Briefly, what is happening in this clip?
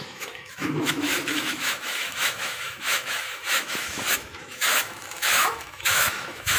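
Hand rubbing and sweeping dry grain across a jute sack.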